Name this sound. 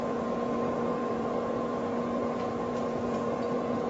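electrical hum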